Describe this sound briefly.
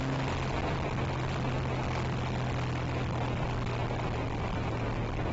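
Car engine heard from inside the cabin, very loud.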